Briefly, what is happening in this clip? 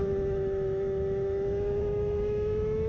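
Sportbike engine pulling hard in sixth gear at around 180 mph.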